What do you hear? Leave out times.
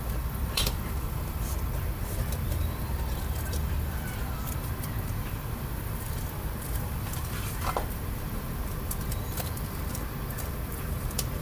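Hands handling and fitting pieces of taped corrugated cardboard: scattered rustles, taps and small clicks.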